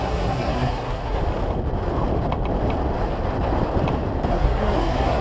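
Wind rushing over the microphone of a wing-mounted camera on a hang glider in flight: a loud, steady rumble of airflow, heaviest in the low end.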